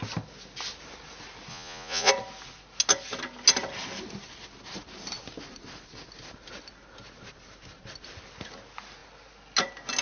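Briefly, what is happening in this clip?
Metal hand tools clinking and knocking: irregular clatter and taps.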